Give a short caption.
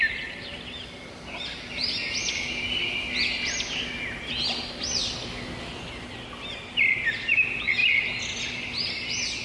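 Birds chirping and singing.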